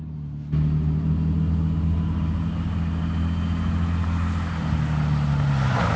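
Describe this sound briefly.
2008 Toyota FJ Cruiser's 4.0-litre V6 running as the truck drives through snow.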